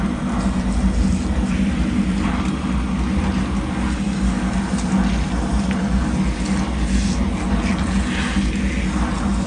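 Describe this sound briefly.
Water from a shower spray running steadily into a plastic washbasin packed with stuffed toys, filling it and raising suds from the washing powder.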